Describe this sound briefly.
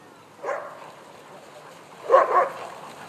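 Sled dogs barking as the team runs in harness.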